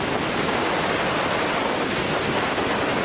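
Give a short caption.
Steady wind rush on the microphone of a camera riding on a moving motorcycle.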